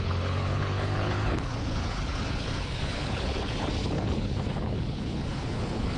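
Motorcycle engine running and gaining revs, its pitch rising for about a second and a half. It then cuts abruptly to a steady rush of wind and road noise from riding.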